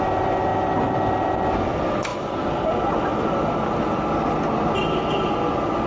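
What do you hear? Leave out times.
Dental floss making machines running.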